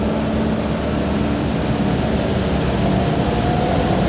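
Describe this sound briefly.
Engine of a small vintage pickup-based fire truck running steadily as it drives slowly past.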